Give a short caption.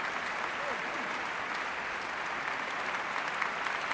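Concert hall audience applauding after a live orchestral and vocal performance.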